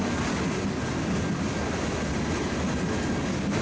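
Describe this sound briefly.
Freight train cars rolling past, a steady rumble and clatter of wheels on the rails.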